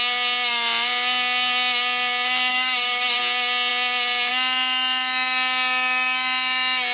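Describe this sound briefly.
Small handheld rotary tool running steadily at high speed, cleaning model train locomotive wheels and rollers. Its whine dips slightly in pitch a few times as it is pressed against the part.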